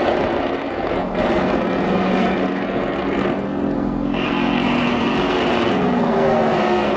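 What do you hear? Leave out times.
Propeller-driven warplane engines droning loudly, their pitch sweeping up and down again and again.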